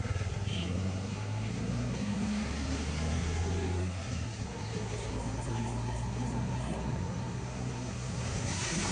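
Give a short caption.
Auto-rickshaw (tuk-tuk) engine running under way, heard on board.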